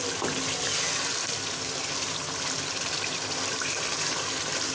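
Chicken karahi sizzling steadily in a wok as the masala is fried down (bhuna) with the softened chicken, stirred with a wooden spatula; a light knock of the spatula about half a second in.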